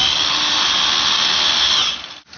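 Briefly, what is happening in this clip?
Power tools working on the steel axle housing in several short stretches.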